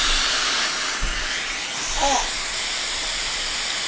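White noise played from a phone speaker: a steady, even hiss that sets in at the start, meant to lull a sleepy baby. A short, soft voice sound comes about two seconds in.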